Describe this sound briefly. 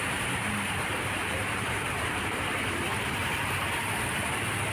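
Steady rush of heavy rain on a flooded street, with motorbikes and a minivan running through the floodwater.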